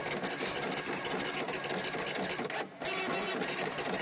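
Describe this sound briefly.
OKI dot-matrix printer printing its menu settings list onto continuous tractor-feed paper: a fast, even rasping rattle of the print head.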